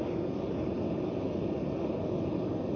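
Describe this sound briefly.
Gas burner firing a bucket furnace that is melting scrap aluminum, running with a steady, even, low noise that does not change.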